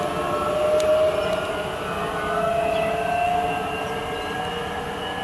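Talent 2 electric multiple unit pulling away, its electric traction drive giving a whine of several tones that slowly rise in pitch as it gathers speed.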